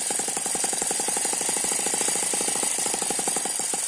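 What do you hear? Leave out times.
Eachine ET9 miniature single-cylinder four-stroke gasoline engine, dynamically balanced by twin internal counterbalances, running steadily at speed with a rapid, even firing beat and a steady high gear noise over it.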